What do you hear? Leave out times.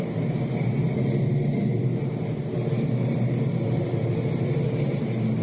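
1998 Jeep Grand Cherokee 5.9 Limited's 5.9-litre Magnum V8 running through a Flowmaster 40 Series Delta Flow muffler, a loud, deep, steady exhaust note.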